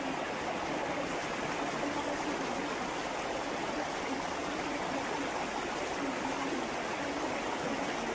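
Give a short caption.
Recorded river sounds: a steady rush and trickle of flowing river water.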